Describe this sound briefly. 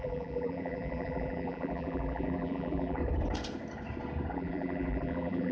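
Inside a Mercedes-Benz O530 Citaro bus, its OM457 hLA inline-six diesel running with a steady low rumble and a constant hum.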